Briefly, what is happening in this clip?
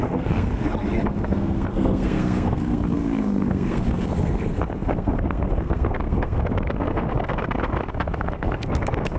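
Wind rushing over the microphone, with a Yamaha NMAX scooter's engine and its tyres on the road running steadily while riding.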